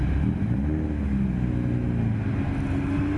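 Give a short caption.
Maserati A6GCS/53's 2-litre inline-six racing engine revving up and easing off again several times while the car rolls along at low speed.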